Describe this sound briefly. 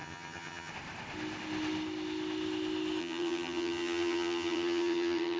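7.25-inch gauge live-steam Union Pacific Big Boy locomotive passing with its train of freight cars, its running noise growing as it nears.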